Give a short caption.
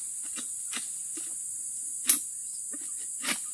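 A steady high-pitched insect chorus, broken by scattered sharp knocks and scrapes from a long oil-palm harvesting pole worked against the palm's crown.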